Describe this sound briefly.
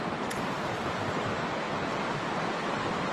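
Steady hiss of river water around a kayak.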